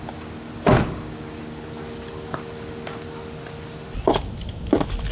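A car door swung shut with a single loud slam about half a second in. Near the end come several sharp knocks and rustles.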